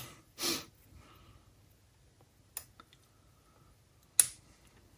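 A few faint, sharp clicks of small parts and tools being handled on a workbench, the loudest about four seconds in.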